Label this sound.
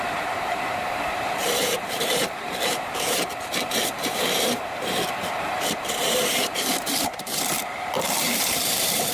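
wood lathe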